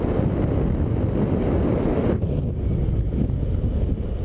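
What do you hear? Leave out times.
Wind buffeting the microphone of a camera carried in paragliding flight.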